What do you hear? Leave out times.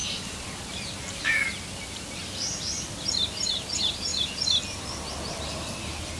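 Birds singing.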